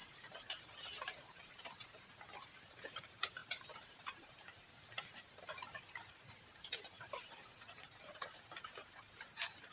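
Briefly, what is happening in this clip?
A loud, high-pitched insect chorus trilling steadily in tropical rainforest.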